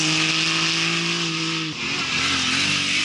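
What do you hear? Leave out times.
Off-road race vehicle engines, such as a side-by-side buggy, revving hard on a dirt track, the pitch climbing and dropping again and again through the gears, with a steady hiss of tyres and gravel.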